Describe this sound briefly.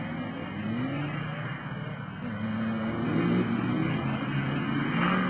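Land Rover 90 off-road competition vehicle's engine revving hard and repeatedly, its pitch rising and falling, under heavy load as it claws through deep mud.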